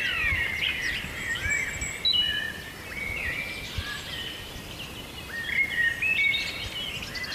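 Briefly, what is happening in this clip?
Several songbirds singing at once, a busy mix of short whistled notes, slurs and trills.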